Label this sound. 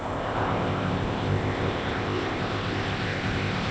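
jet aircraft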